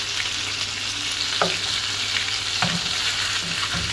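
Butter frying in a pan with green cardamom and strips of orange peel: a steady sizzle with small crackles. A plastic spatula stirring the pan gives a few light knocks.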